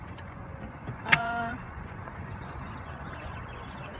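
Steady low rumble of a car's engine and cabin, heard from inside the car. About a second in there is a sharp click, followed by a short steady tone lasting under half a second.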